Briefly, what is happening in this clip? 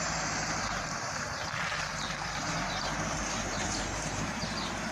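Box delivery truck's engine running steadily as the truck pulls away.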